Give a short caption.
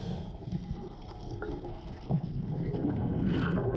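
Scuba diver breathing through a regulator underwater.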